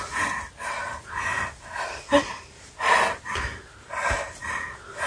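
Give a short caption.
A woman breathing hard in pain.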